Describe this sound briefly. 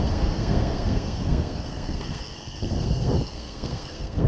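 Wind buffeting the microphone over the rumble of a Norco One25 hardtail dirt-jump bike's tyres rolling fast down a dry dirt trail.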